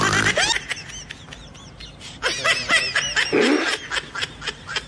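Laughter: a run of short, rapidly repeated bursts about halfway through, after a brief pitched vocal sound at the very start.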